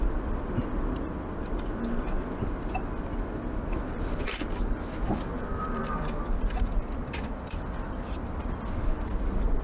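Scattered small clicks and scrapes of a cooling fan's plastic frame and wire mounting clips against the fins of a be quiet! Dark Rock 4 tower CPU cooler as the fan is clipped on. The sharpest click comes about four and a half seconds in, with another near the end.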